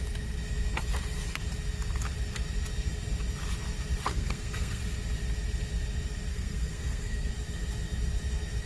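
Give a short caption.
A steady low rumble with a faint constant hum, over which come scattered light clicks and rustles as a plastic CD jewel case and its paper booklet are handled.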